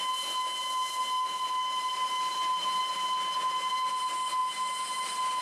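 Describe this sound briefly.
Darjeeling Himalayan Railway steam locomotive.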